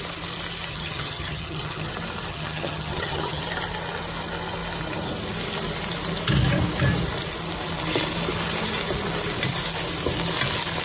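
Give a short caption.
Diced bell peppers and onion frying in a nonstick pot, a steady sizzle, while a wooden spatula stirs and scrapes through them with a few sharp taps against the pot. A steady low hum runs underneath.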